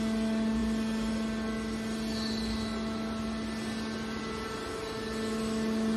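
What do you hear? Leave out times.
Hydraulic scrap-metal baler running with a steady low hum from its hydraulic pump and motor as the ram pushes a compressed bale of scrap wire out.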